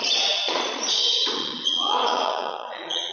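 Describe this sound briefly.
Frontón handball rally: the pelota de lona struck by hand and smacking off the court's concrete walls and floor, a series of sharp hits at irregular spacing, each ringing out in the echo of a large hall.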